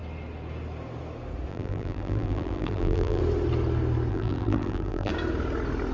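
Maserati car engine running, getting louder about two and a half seconds in and then holding at a steady, deeper level.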